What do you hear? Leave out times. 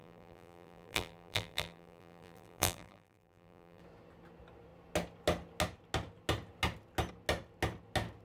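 Hammer blows on a screwdriver set against a small electric motor held in a bench vise, as the motor is knocked apart.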